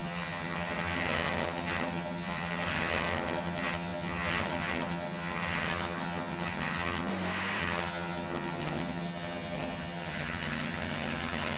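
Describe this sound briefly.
Mitsubishi Canter HDL 136 diesel engine running rough and unsteady.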